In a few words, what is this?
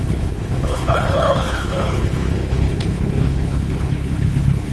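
rooster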